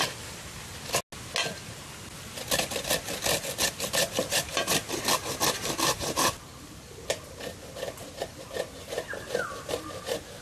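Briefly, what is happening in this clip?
Raw green papaya being grated on a metal hand grater.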